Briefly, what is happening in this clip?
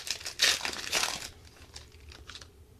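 Foil wrapper of an Upper Deck hockey card pack crinkling and tearing as it is pulled open by hand.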